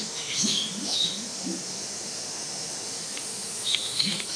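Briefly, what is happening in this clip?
Small birds chirping in clusters of short, quickly rising and falling calls.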